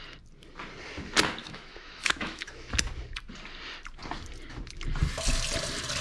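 A few sharp knocks, then near the end a kitchen tap is turned on and water runs steadily into a stainless steel sink as hands are rinsed under it.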